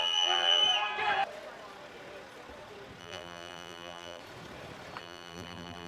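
A loud, steady high tone rings over a crowd of voices and cuts off abruptly about a second in. A quieter murmur of the crowd of protesters and police follows, with a few faint clicks.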